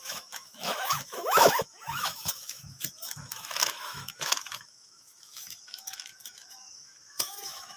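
Nylon stuff sack rustling and crinkling in irregular bursts as packed camping fabric is pulled out of it by hand, loudest in the first half, with quieter rustles and a sharper scrape about seven seconds in.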